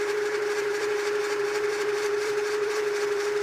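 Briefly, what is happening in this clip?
Electric rotary rock drill running, its motor and gearbox humming at one steady pitch as the spiral auger rod turns into the earth bank.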